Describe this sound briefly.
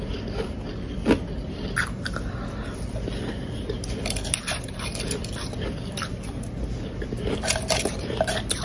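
Close-up biting and chewing of powdery blender-crushed ice, with irregular crunches throughout.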